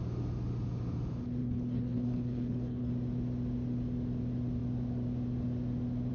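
Single-engine propeller plane's engine and propeller droning steadily, heard from inside the cabin while it taxis on snow. A low steady hum, with a second, higher tone joining about a second in; the sound cuts off near the end.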